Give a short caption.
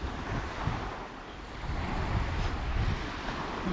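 Small waves breaking on a sandy beach.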